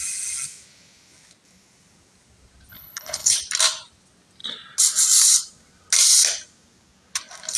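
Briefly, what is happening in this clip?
FED 5 rangefinder camera body being worked by hand: a string of short sharp clicks and brief ratcheting rasps as the film advance lever is wound, the shutter is fired and the shutter-speed dial is turned.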